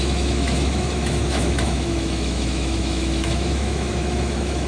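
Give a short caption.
McNeilus rear loader garbage truck cycling its packer.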